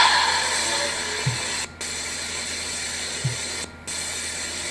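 Hissing radio static from a recording of a hijacked FM broadcast, played over the room's speakers. It is loud at first, settles within a second to a steady hiss, and is broken by two brief dropouts as the playback is skipped ahead.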